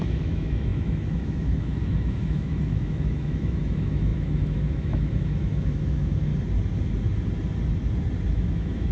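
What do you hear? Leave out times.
Airbus A320-200 cabin noise on the descent: a steady low rumble of the engines and the airflow, heard from inside the cabin.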